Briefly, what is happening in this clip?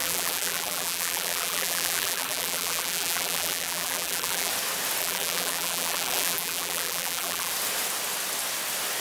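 Heavy downpour of thunderstorm rain, steady throughout.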